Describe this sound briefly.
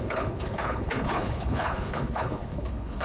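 Irregular clicks and knocks, about a dozen, from hands working the parts and controls of a stopped Kubota riding tiller; the engine is not running.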